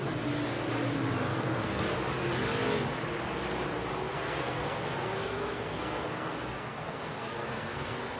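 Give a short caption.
A pack of dirt-track race cars running laps on a dirt oval, their engines rising and falling as they pass through the turns.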